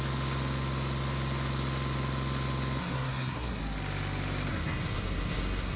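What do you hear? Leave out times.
Diesel tractor engine running steadily, its engine speed shifting up and down several times.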